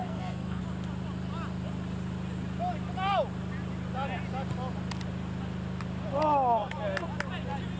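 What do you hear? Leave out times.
Scattered distant shouts from players and spectators on a football pitch, over a steady low mechanical drone made of a few held tones.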